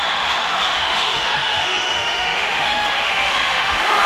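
Steady open-air background noise on a soccer pitch, with faint, distant voices of players.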